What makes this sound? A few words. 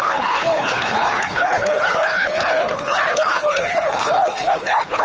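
crowd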